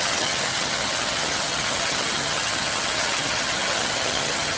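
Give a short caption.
Illuminated fountain's tall jets and arching side jets spraying and splashing down into the basin: a steady rush of falling water.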